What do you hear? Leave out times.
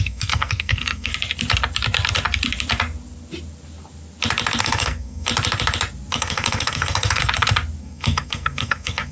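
Typing on a Glorious GMMK Pro mechanical keyboard: runs of rapid key clacks in bursts with short pauses between them.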